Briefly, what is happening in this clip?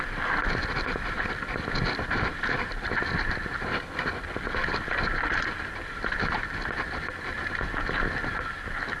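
Specialized Enduro mountain bike rattling over a rocky dirt trail on a descent: tyres rolling on dirt and stones, with irregular knocks and clatters from the bike, over a steady rush of wind on the microphone.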